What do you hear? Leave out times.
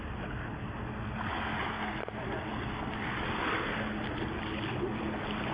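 Steady wind buffeting the microphone over surf washing on the beach.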